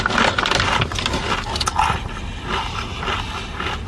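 Crunching of a roasted potato crisp being chewed, with dense sharp crackles for about the first two seconds, then softer chewing.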